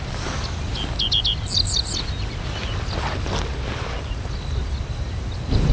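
Birds chirping outdoors: a quick run of short, high chirps about a second in. Under it are a faint high pulsing note about three times a second and a low rumble that grows louder near the end.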